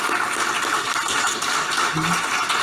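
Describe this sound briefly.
Audience applauding.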